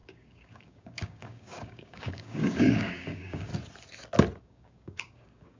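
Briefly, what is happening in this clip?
Close-up chewing of barbecue-sauced pork ribs, with sharp wet mouth clicks scattered throughout.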